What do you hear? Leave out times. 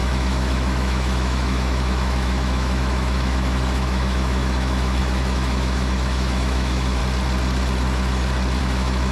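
Gehl long-box forage blower running at speed, driven by a Case 830 tractor, while chopped sorghum-sudangrass is fed into its hopper from a self-unloading forage wagon. Steady, loud mechanical noise with a constant low engine hum underneath.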